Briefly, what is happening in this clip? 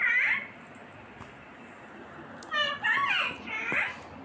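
A green parakeet gives short, high, voice-like calls.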